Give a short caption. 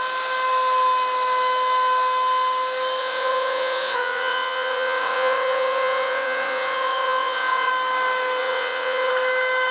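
Soft-start electric plunge router switched on after a few light clicks.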